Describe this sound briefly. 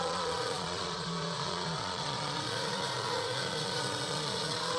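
Pro Stock 4x4 pulling truck's engine at full throttle under load while it drags the sled.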